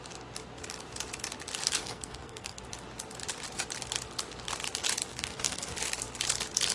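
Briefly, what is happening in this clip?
Packaging crinkling and rustling in irregular bursts of small clicks as the next bracelet is handled and unwrapped.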